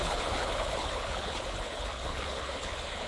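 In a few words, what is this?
river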